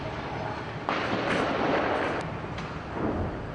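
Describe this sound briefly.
Battle noise: a continuous din of firing and explosions.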